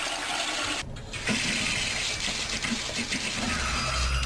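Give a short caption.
Water running hard from a sink faucet and splashing over hands in the basin.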